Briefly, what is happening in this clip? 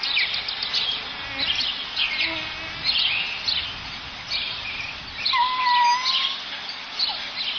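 Small birds chirping throughout.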